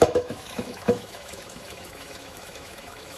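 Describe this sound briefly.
Kitchen tap running steadily into a stainless steel sink.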